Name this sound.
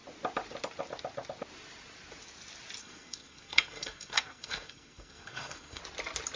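slime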